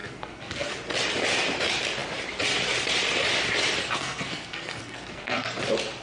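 Scissors cutting through packing tape and cardboard on a taped-up box: a quick run of short snips and rustles, with one sharper snap about five and a half seconds in.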